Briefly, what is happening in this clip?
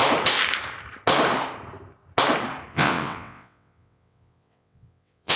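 A .223 AR-15-style rifle fired semi-automatically.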